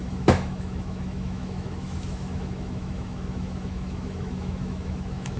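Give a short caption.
Steady low mechanical hum, like a motor running in the background.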